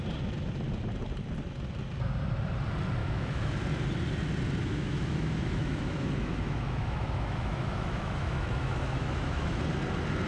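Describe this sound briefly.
Motorbike engine running on the move.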